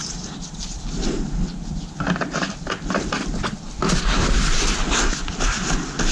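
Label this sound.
hands wiping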